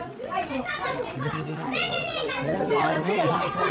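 Several voices talking over one another, children's among them, with a high-pitched child's voice standing out about halfway through.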